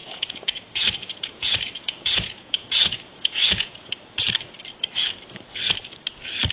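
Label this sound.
vegetable peeler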